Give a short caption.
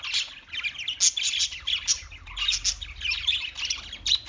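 A flock of budgerigars chattering without pause: many overlapping chirps and warbles with short squawks.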